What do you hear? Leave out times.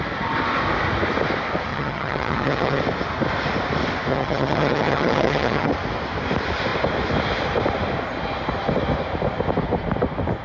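Airbus A350-900's twin Rolls-Royce Trent XWB turbofans at takeoff power during the takeoff roll: a loud, steady jet roar.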